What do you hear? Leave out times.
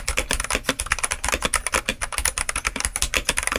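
Continuous fast typing on a stock, unmodified Risophy PC404 75% mechanical keyboard with Huano Red switches and PBT keycaps: a dense, unbroken stream of keystroke clacks.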